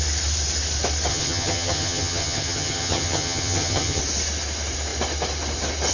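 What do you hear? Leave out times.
Metro-North commuter train passing close by, sounding its horn.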